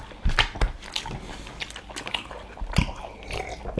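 Close-up eating sounds of people eating rice and curry by hand: chewing and mouth smacks with scattered short clicks.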